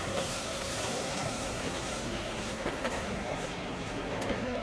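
Bombardier TVR rubber-tyred guided tram pulling away, its electric traction motors whining and rising in pitch, then fading into a steady rolling hiss as it moves off. A few sharp clicks are heard.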